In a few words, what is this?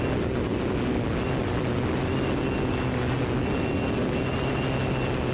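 helicopter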